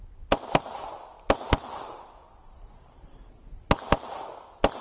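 AR-15 rifle fired in four quick pairs of shots, the two shots of each pair about a quarter second apart, each shot followed by a short echo.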